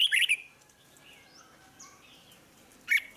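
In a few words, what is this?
bulbul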